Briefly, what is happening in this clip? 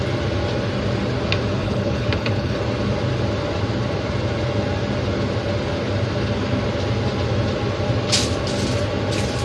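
A steady machine hum with no change in level. Over it come light crinkles and taps of aluminium foil as chicken wings are laid on a foil-lined tray.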